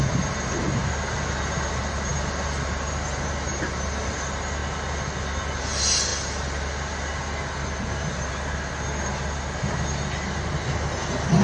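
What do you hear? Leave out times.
Diesel engines of a Tata Hitachi hydraulic excavator and a Volvo dump truck running with a steady deep drone as the excavator loads rock into the truck.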